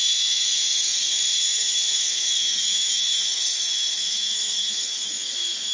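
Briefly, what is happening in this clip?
Chorus of forest insects such as crickets: a steady, shrill, high-pitched trill that holds one pitch throughout.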